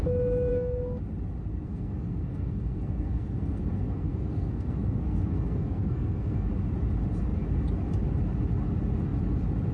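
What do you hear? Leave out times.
Steady airliner cabin noise beside the wing of a descending Airbus A319: a deep, even rumble of engine and airflow.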